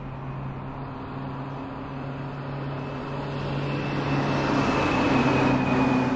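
Road traffic: a steady low engine hum, with a vehicle's engine and tyre noise swelling as it passes, loudest around four and a half to five and a half seconds in, then easing.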